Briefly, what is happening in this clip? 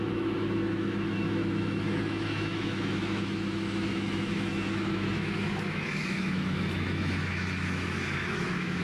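Claas Jaguar 970 self-propelled forage harvester chopping maize, its engine and chopper running steadily under load.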